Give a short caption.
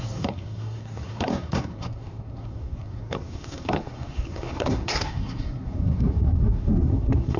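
Hockey stick and pucks on pavement.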